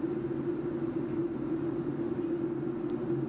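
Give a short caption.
Steady in-flight cabin drone of a Boeing 757-236 with Rolls-Royce RB211 engines: engine and airflow noise carrying a constant low hum.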